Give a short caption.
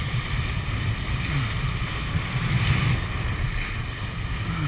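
Wind buffeting the microphone over the rush and splash of water along the hull of a 470 sailing dinghy under way. The sound is steady.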